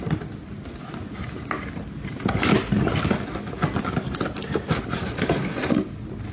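Cardboard retail blaster box being opened by hand: scattered rustling and light clicks, with a sharper snap about two and a half seconds in.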